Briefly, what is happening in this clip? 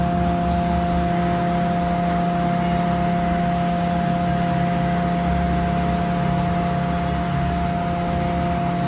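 Hydraulic power unit of a container tilter running.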